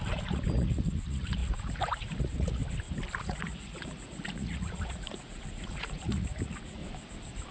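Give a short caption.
Kayak moving through calm water: small splashes and drips of water against the hull over a low wind rumble on the microphone.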